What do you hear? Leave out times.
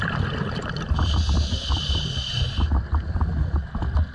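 Scuba diver's regulator breathing underwater.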